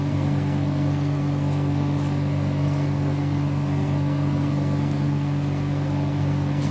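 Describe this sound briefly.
Cold-room refrigeration unit with its evaporator fans running, a steady low hum.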